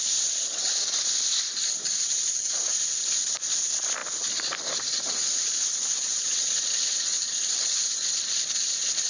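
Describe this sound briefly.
A steady high-pitched hiss with faint irregular scraping sounds running through it.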